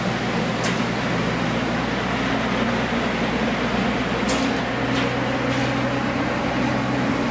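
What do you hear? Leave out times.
Heavy truck's diesel engine running steadily with a deep, even hum.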